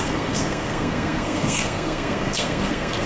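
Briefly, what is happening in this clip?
Close-up chewing of a cucumber slice.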